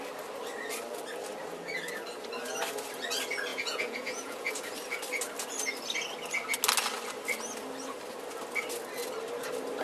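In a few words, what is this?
candy wrappers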